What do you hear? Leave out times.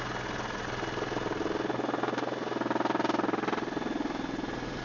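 Helicopter running on a landing approach, heard from inside the cockpit: a steady high turbine whine over engine and rotor noise.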